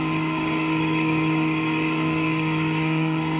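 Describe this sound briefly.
Model airplane's motor and propeller running at a steady throttle, a constant pitched hum, as heard from a camera mounted on the plane in flight.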